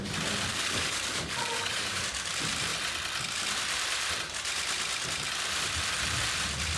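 Many camera shutters clicking rapidly and overlapping, a continuous stream of clicks from a crowd of still cameras.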